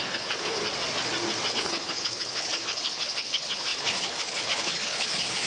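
American Flyer S-gauge model train, a diesel-style locomotive pulling freight cars, running past on the layout track: a steady mechanical running noise with a fast, even clicking, about five clicks a second.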